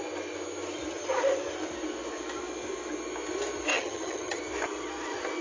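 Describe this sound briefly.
Horizontal slow juicer running, its motor turning the auger with a steady hum as fruit pieces are pushed down the feed chute, with a couple of sharper crunches as the pieces are crushed.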